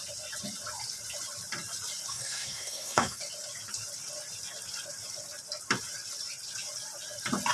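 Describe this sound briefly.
Chicken in tomato sauce sizzling and simmering in a nonstick frying pan, a steady hiss.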